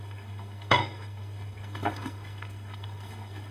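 A ceramic dinner plate set down with one sharp clink about half a second in, followed by a lighter clink of kitchenware about a second later, over a steady low hum.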